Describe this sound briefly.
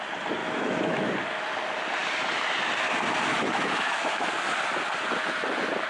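Wind on the microphone and cars swishing past on the road, with the distant jet noise of a CRJ regional jet rolling along the runway and a thin steady tone through most of it.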